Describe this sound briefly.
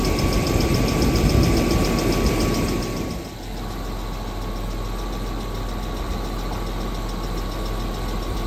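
Jaguar 4.2-litre straight-six engine idling steadily under the open bonnet.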